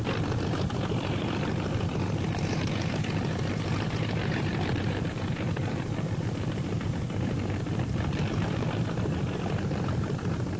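Piston engines of vintage propeller planes running steadily at low power as they taxi.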